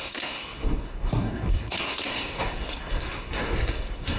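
Airsoft gunfire: scattered sharp single cracks, two in quick succession at the start, another pair about two seconds in, and a few fainter clicks after three seconds.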